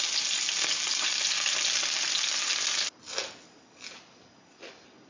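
Breaded mozzarella sticks sizzling as they fry in a pan, a dense steady hiss that cuts off suddenly about three seconds in. A few faint, soft sounds follow.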